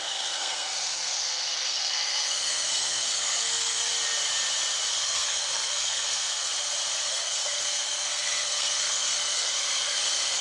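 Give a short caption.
Sawmill band saw running and ripping a long timber plank, a loud, steady rasping hiss.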